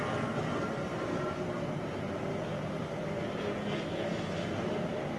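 Steady drone of boat-racing hydroplanes' two-stroke outboard engines, heard at a distance across the water.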